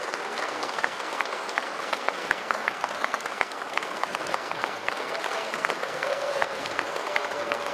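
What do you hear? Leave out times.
Audience applauding: many hands clapping at a steady level throughout.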